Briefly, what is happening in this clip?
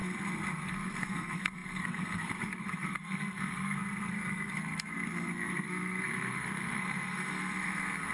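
Dirt-track race car's engine running hard at racing speed, heard loud from inside the car. The note stays nearly steady, with small rises and falls in pitch through the turns.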